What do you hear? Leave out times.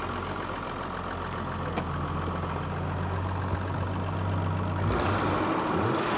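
Mercedes-Benz W123 280's carbureted straight-six idling steadily, heard close up with the bonnet open.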